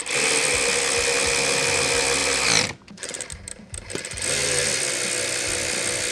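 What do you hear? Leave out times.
Cordless drill-driver with a socket extension spinning the chain-guard bolts in: three runs of steady whirring.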